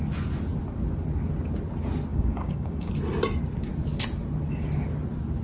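A few soft clicks and taps of handling things at a table over a low steady room hum, with one sharper click about three and a half seconds in.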